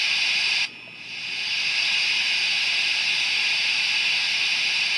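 Tsunami sound decoder in an HO-scale Athearn Genesis Union Pacific FEF 4-8-4 model steam locomotive playing a steady steam hiss through the model's small speaker. The hiss cuts out about a second in and swells back over the next second.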